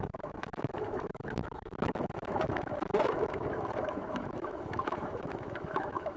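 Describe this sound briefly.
Waves breaking overhead, heard from underwater.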